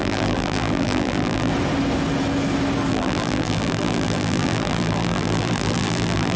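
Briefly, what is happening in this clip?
Freight train of open-top wagons rolling past behind a red ÖBB electric locomotive: a loud, steady noise of steel wheels on rail.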